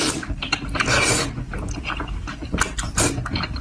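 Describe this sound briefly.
Close-up mouth sounds of a person slurping and chewing saucy noodles.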